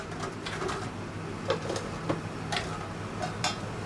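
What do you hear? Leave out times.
Kitchen clatter: scattered clicks and clinks of metal tongs and utensils against stainless-steel food trays, over a steady low hum.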